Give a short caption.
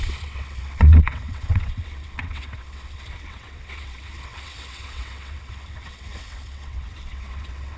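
Wind buffeting and water rushing on a pole-mounted action camera as a kitesurf board skims over chop, a gusty low rumble with several sharp knocks and splashes as spray and water hit the camera.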